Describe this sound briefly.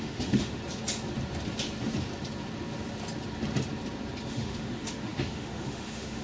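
Diesel express train running at speed, heard from inside the driver's cab: a steady low rumble of engine and wheels on rail, with occasional short clicks and knocks at irregular intervals.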